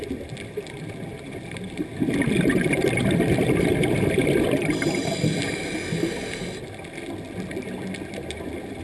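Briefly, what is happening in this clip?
Underwater ambience picked up by a camera in the water: a steady rushing hiss.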